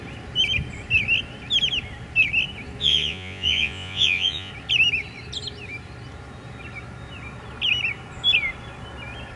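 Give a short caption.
A songbird singing in bouts.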